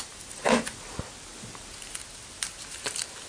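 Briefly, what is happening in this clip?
Masking tape being peeled off a model rocket's body tube and fins beside wet epoxy fin fillets.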